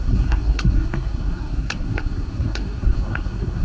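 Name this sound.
handling noise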